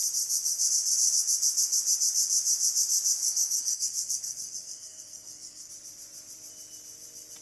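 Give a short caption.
Dense chorus of tropical insects: a loud, high-pitched, rapidly pulsing trill.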